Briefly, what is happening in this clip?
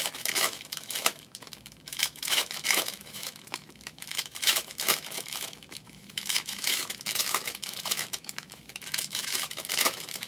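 Trading card pack wrappers being torn open and crumpled: an irregular run of crinkling and tearing.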